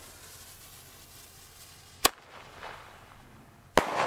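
Weco Flashbang shell tube firing: a sharp launch bang about two seconds in, then the louder salute report of the shell bursting in the air near the end, with a long echo trailing off.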